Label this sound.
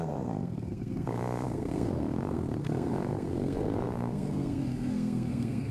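pit bike engine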